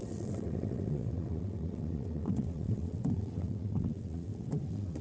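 Ford Kuga cabin noise while driving: a steady low engine and road rumble. In the second half come four sharp clicks, roughly three quarters of a second apart.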